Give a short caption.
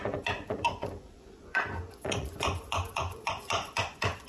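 Metal knife cutting through soft barfi in a glass baking dish, its blade clicking against the glass bottom in runs of quick sharp taps with short pauses between.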